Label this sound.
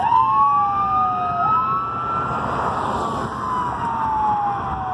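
ambulance siren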